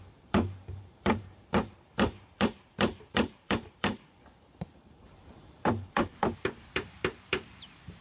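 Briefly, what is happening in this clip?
Hammer driving nails into a wooden chair frame.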